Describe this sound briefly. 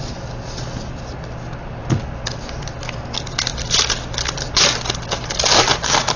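Foil wrapper of a trading-card pack crinkling and tearing open.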